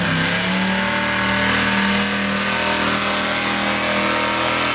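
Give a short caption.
1979 Ford F-250 mud truck's 472-cubic-inch big-block V8 running hard at high revs.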